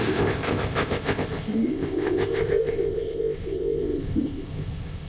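Kitchen knife cutting through a fish on a plastic cutting board, a quick run of knocks and taps, then a soft wavering tone like a hummed tune. A steady high insect trill runs underneath.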